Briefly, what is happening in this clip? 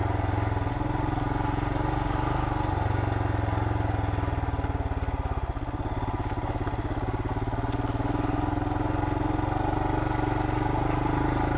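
2020 Royal Enfield Himalayan's single-cylinder engine running steadily as the motorcycle rides a dirt trail, its pitch rising and falling a little with the throttle.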